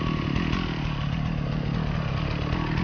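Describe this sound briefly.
Chainsaw engine running steadily at low speed.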